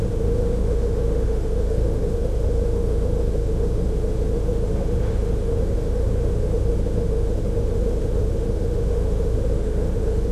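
Steady engine drone with a constant low hum and rumble, heard from inside a vehicle's cab.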